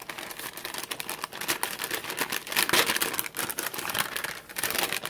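A translucent polka-dot paper envelope crinkling and rustling as it is handled: a dense run of small crackles and ticks.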